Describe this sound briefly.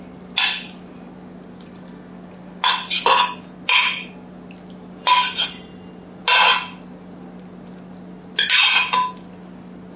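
A steel spoon scraping and clanking against the inside of a pressure cooker as dry potato sabzi is scraped out into a bowl: about ten separate scrapes and knocks, some in quick pairs.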